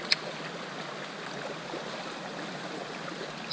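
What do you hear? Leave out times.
Steady rush of river current flowing through a shallow pool, with a few sharp clicks scattered through it.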